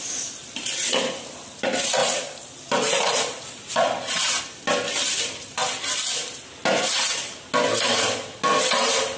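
A flat tool scraped in repeated strokes, about one a second, across a large steel pan coated with hardened beroza (pine resin). The pan rings briefly after each stroke.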